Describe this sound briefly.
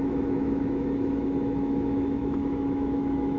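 Portable ice maker running in its ice-making cycle: a steady machine hum with one constant tone.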